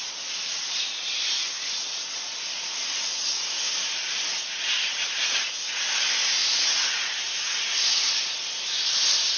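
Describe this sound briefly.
Spray from a 3000 psi pressure washer's jet hissing steadily against plastic lawn chairs, growing slightly louder and softer as the spray moves over the plastic.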